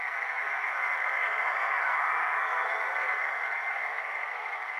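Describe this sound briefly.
HO-scale model train, a Rivarossi BLS Re 4/4 locomotive with a sound decoder hauling closed wagons, running past close by: a steady rushing hiss of wheels on the track and the motor, with a faint steady whine.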